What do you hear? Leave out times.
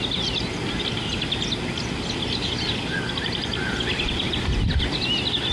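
Many small birds chirping and calling in quick, high notes over a steady outdoor background hiss.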